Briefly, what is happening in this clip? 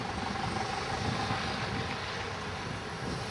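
Steady low rumble of motor-vehicle noise, without clear individual events.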